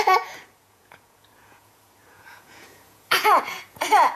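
Baby laughing while being tickled: a brief burst of giggles, then a pause of about three seconds with only faint breathing, then loud, high-pitched laughs that fall in pitch.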